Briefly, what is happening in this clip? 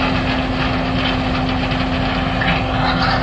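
Combine harvester running in the corn.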